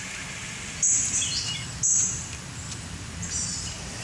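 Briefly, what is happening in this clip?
Small birds chirping.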